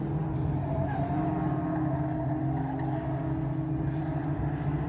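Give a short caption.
Several racing pickup trucks' engines running at once, their pitches shifting as they accelerate and lift through the corners.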